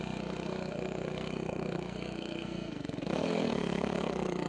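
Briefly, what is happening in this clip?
2006 Yamaha YZ450F's single-cylinder four-stroke engine running hard through the gears, its pitch rising and falling again and again as the throttle is worked.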